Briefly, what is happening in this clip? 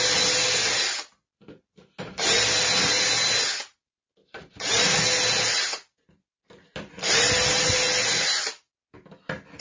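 Cordless DeWalt drill boring shelf-pin holes into OSB through a Kreg shelf pin jig, each hole cut to a set depth by the bit's depth stop.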